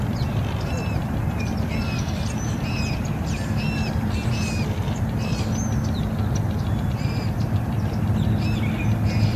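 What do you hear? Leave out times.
Many birds calling and chirping in quick, overlapping short notes.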